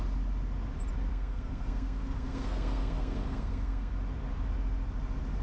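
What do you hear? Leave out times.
Heavy truck running on the road: a steady, deep engine drone with road noise, swelling a little in loudness now and then.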